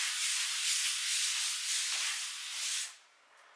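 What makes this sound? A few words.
sponge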